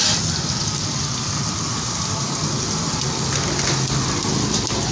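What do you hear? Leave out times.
Beef and vegetables sizzling in a hot wok.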